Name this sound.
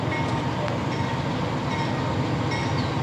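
crossing bell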